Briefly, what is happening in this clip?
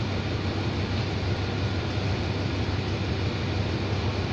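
Diesel-electric locomotive idling at a standstill, a steady low engine drone over an even hiss.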